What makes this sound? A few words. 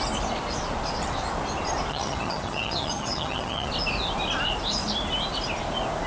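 bird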